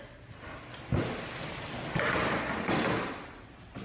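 A flat crate panel being pulled out of its cardboard box and packing paper: a dull thump about a second in, then two louder scraping, rustling bursts of cardboard and paper a little under a second apart.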